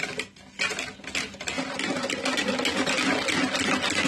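Wire balloon whisk beating eggs in a plastic mixing bowl: a fast, continuous rattle of the wires clicking against the sides of the bowl, with a short break just under a second in.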